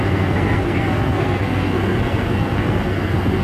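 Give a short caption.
Motorcycle engine running steadily at road speed, heard from the rider's seat, under constant wind and road noise.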